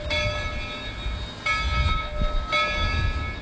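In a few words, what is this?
locomotive bell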